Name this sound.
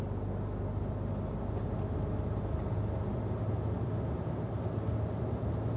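truck engine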